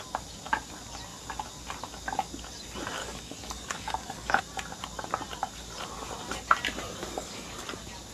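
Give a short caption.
Jindo dog licking ice cream from a cup held to its mouth: irregular wet clicks and smacks of its tongue.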